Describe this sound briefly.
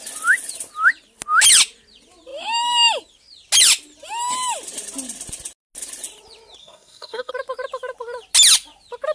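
Rose-ringed parakeet calling.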